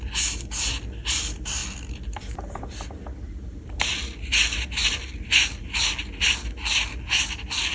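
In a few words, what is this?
marker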